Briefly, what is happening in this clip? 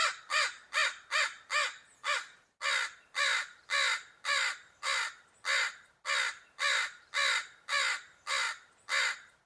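Crow cawing.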